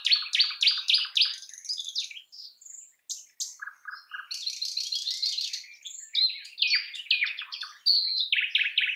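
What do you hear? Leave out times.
Songbirds chirping and singing: a busy, unbroken mix of short chirps, whistles and fast rattling trills.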